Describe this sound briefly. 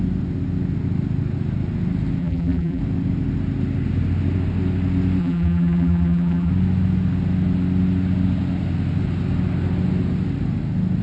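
An engine running steadily.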